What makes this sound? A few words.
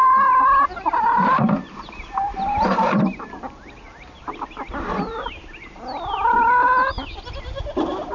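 chicken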